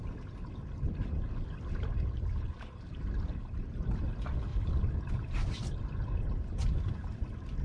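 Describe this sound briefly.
Steady wind rumble on the microphone.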